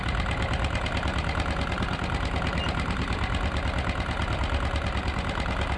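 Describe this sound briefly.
Fishing boat's engine running steadily with an even knocking beat while the deck capstan winch hauls in a fish-trap line.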